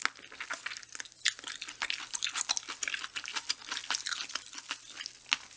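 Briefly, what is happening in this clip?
Close-miked chewing and biting of cooked frog meat: a steady run of small wet clicks, smacks and crunches from the mouth.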